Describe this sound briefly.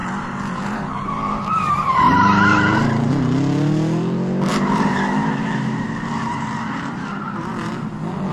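A car engine revving, its pitch climbing and falling, with tyres squealing over it.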